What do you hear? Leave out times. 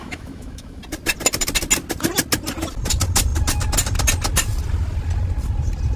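A rapid run of sharp metallic clicks and clinks, pausing briefly and starting again.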